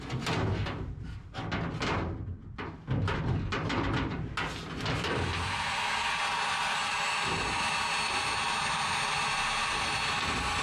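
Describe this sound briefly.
Knocks, rattles and scrapes of plastic static-line tubing being handled and pushed through holes in aluminium fuselage bulkheads.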